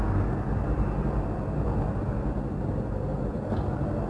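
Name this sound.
spoon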